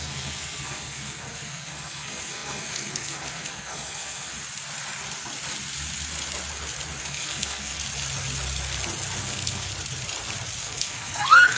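Hot steel horseshoe held against a horse's hoof during hot fitting, the hoof horn searing with a steady hiss. Near the end a short, loud rising squeal cuts in.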